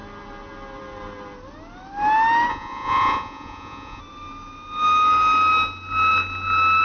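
Fire engine siren gliding slowly down in pitch, then about one and a half seconds in winding sharply back up and holding a high steady tone. Several short, loud blasts of the engine's air horn come on top of it, two close together about halfway through and three more near the end.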